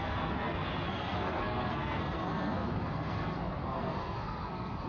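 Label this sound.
jet airliner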